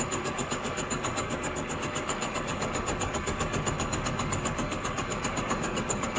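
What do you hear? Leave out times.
Milling machine spindle running a boring head that cuts a valve relief into a piston crown, with a steady high whine and a fast, even pulse from the cutter.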